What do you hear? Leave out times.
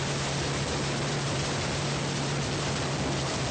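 Honda XRM125 Fi's single-cylinder four-stroke engine running through an aftermarket Organsport power pipe exhaust while the motorcycle is ridden, half buried in heavy wind noise on the bike-mounted phone's microphone.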